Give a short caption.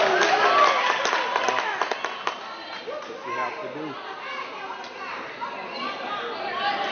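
Basketball bouncing on a hardwood gym floor amid overlapping voices of players and spectators calling out, echoing in a large gym.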